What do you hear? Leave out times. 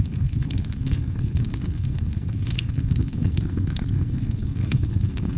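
Wood fire burning, with many irregular sharp crackles and pops over a loud, steady low rumble.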